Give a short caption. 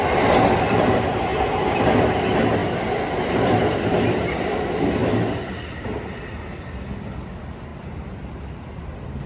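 Electric passenger train running past on the Umeda freight line.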